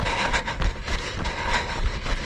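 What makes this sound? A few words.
runner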